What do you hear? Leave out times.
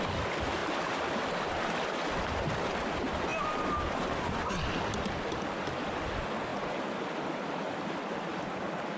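Rushing water of river rapids, a steady wash.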